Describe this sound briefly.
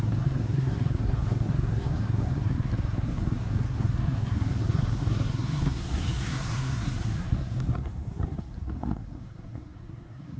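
Motorcycle engine running under way with wind noise on the microphone.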